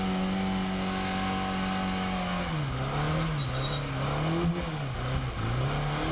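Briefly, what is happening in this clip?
Lada Niva engine revving hard while driving through water, with water splashing around the wheels.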